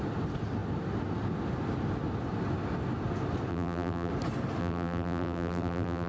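Steady cabin noise of an Airbus A320 in flight: an even, low rumble of the engines and airflow heard from inside the passenger cabin, with a few faint clicks.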